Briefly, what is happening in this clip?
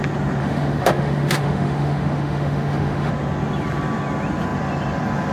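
Steady low hum over an even outdoor background noise.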